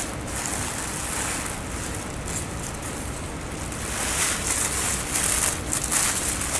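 Thin white packaging wrap crinkling and rustling as it is pulled from a box and handled, louder in the last few seconds.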